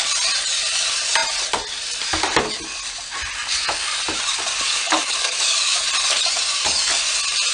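Two radio-controlled toy fighters whirring as their battery-powered bases spin on wheels across a tile floor, with a handful of sharp plastic clacks as their arms and legs strike each other.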